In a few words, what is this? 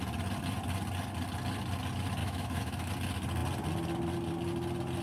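race engine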